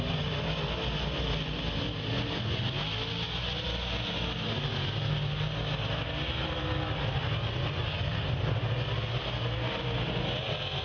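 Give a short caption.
Several dirt-track race cars running laps on a dirt oval, their engines a loud, steady drone.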